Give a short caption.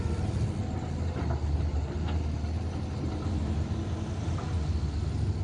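Caterpillar 320L hydraulic excavator working: its diesel engine runs steadily with a deep hum, the note shifting in strength as the arm digs, swings and dumps soil.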